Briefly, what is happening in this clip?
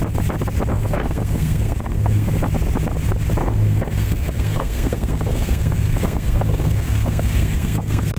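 Fast passenger ferry running at speed: a steady low engine drone, with wind buffeting the microphone and the rush of the wake.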